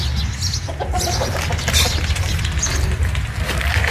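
Chickens clucking in short, scattered calls over a steady low rumble.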